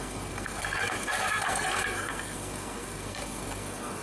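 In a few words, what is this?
toy steam engine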